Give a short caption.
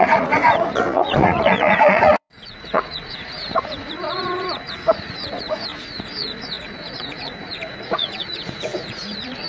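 Chickens calling.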